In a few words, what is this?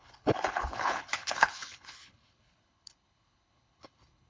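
cardboard box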